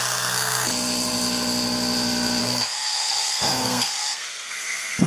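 Power drill with a dust-extraction shroud boring a fixing hole into the wall: the motor runs steadily for about three seconds, then gives a short second burst about three and a half seconds in. A single sharp click follows near the end.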